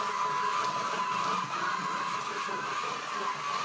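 Small electric gear motors of a Smartibot drawing robot whirring steadily as it drives and turns across paper, with a thin steady whine.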